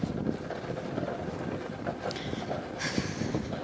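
Wind buffeting the microphone: a rough, steady rumble and hiss that grows brighter about three seconds in.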